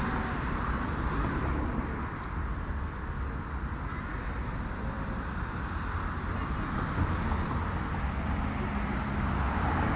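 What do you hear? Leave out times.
Road traffic on a wide city avenue.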